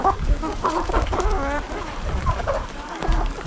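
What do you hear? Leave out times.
A flock of free-range chickens clucking and calling continuously as they forage, with a few sharp taps mixed in.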